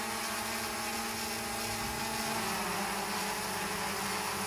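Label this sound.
drone motors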